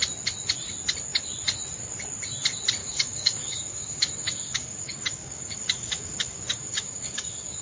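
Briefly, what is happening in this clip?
Steady high-pitched insect drone.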